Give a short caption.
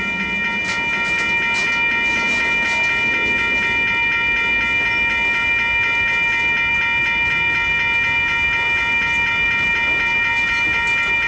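Freight cars rolling past at a grade crossing, steel wheels clacking over the rail joints, while the crossing's warning bell rings steadily.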